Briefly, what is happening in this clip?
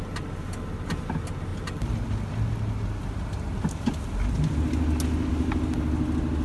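A car's engine and tyre rumble heard from inside the cabin while driving, steady and low, with scattered light ticks and rattles.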